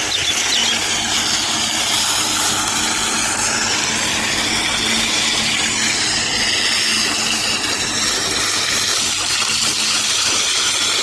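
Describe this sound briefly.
Water gushing steadily from a tubewell pump's discharge pipe and splashing into a shallow channel, with a steady low hum underneath.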